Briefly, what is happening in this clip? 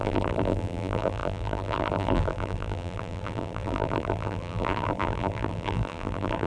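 Light rustling and clicking of a cardboard action-figure box being handled and turned in the hands.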